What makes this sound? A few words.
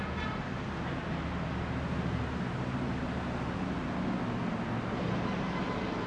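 jet engine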